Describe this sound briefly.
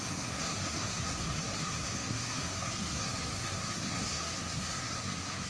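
Preet combine harvester with a maize header running and harvesting.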